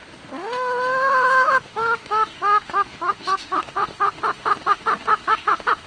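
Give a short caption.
A Silkie hen calling close up.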